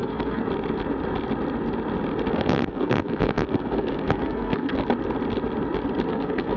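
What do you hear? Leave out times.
Steady rush of wind and road rumble on a road bicycle's camera microphone while riding at speed.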